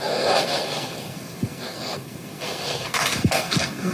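Handling noise from a live handheld microphone as it is carried across the room: faint rustles and breaths, then a few short, sharp knocks about three seconds in as it is held out.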